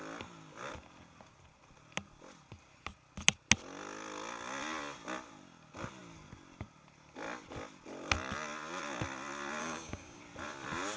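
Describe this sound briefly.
Yamaha YZ motocross bike's single-cylinder engine revving up and dropping off again and again as it is ridden hard round a dirt track. Sharp knocks and clatter from the bike come through.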